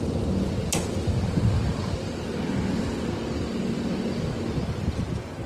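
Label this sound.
skid steer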